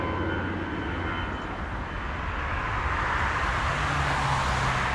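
Jet engines of an easyJet Airbus airliner climbing out after takeoff, a steady deep roar whose high whining tones fade away in the first second or two. The roar dips slightly around two seconds in, then swells again.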